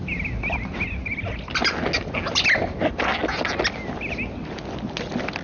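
River otter pups wrestling in grass and leaves: rustling and scuffling, with short high chirping calls that repeat throughout and a sharp high squeal a little under two and a half seconds in.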